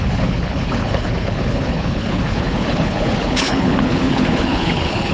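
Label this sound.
diesel locomotive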